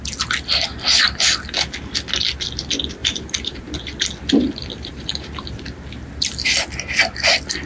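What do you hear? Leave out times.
Close-miked wet eating sounds: chewing and lip-smacking on spicy chicken curry, with sticky squelches of curry-coated fingers pulling meat off a chicken drumstick.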